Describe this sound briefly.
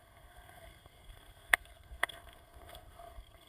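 Kayak paddling on choppy sea: a low steady wash of water and wind against the hull, broken by frequent short, sharp clicks and splashes from the paddle blades and drips striking the boat.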